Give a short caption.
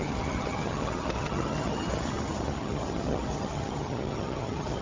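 City street traffic beside a bus: a diesel bus engine's low drone and road noise.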